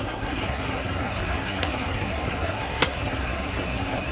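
Nissan Diesel dump truck's diesel engine idling steadily, with a few brief sharp clicks, the loudest about three seconds in.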